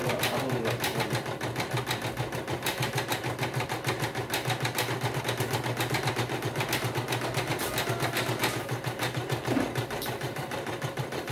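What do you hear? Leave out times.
Singer Quantum Stylist EM200 computerized embroidery machine stitching a design, its needle running in a steady rapid patter while the embroidery hoop carriage moves the fabric.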